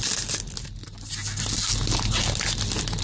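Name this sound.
card pack wrapper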